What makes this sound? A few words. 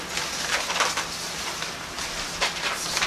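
book pages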